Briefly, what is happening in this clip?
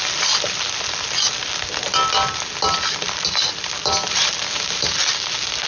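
Shrimp fried rice sizzling in a hot wok, tossed and scraped continuously with a metal spatula, the rice fried dry.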